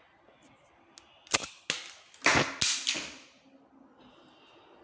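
About five sharp knocks and bumps in quick succession, starting about one and a half seconds in, the loudest near the middle: handling noise from the hand-held phone that is recording as it is moved about.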